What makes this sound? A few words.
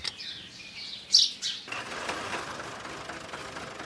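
toy motor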